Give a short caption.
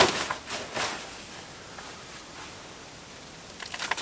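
Rustle and swish of a nylon groundsheet and bivy bag being shaken out and spread on the ground, in several separate swishes with a quieter stretch between.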